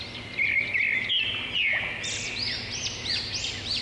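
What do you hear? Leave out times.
Several songbirds singing at once, a dense chorus of overlapping chirps and trills.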